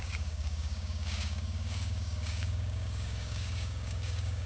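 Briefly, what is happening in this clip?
Engine of a Polaris Ranger side-by-side running steadily as it drives slowly over a leaf-covered trail, with dry leaves crackling a handful of times.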